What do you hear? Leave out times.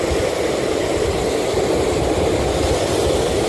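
Steady rushing of sea surf against the rocks, with wind buffeting the microphone.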